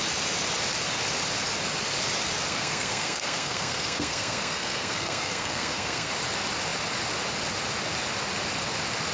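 Steady hissing noise, with a single light knock about four seconds in as a seasoning shaker is set down on the wooden table.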